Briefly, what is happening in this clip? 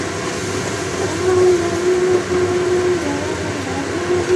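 Winter melon sautéing in a stainless steel wok over a gas flame: a steady hiss with a few light scrapes of a wooden spatula.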